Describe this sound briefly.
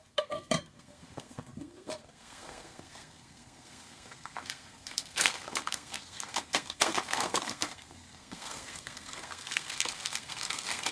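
Crinkly rustling of camping gear being handled, with many sharp clicks and a few knocks.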